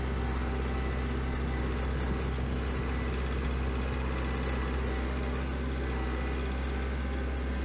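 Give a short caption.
Kubota L4701 compact tractor's four-cylinder diesel engine running steadily while the tractor drives through snow, heard from the operator's seat.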